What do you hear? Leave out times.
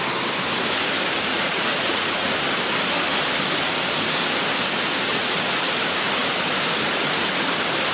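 Waterfall on the Agura River.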